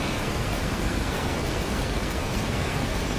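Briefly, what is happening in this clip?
Steady, even noise hiss of a poor recording.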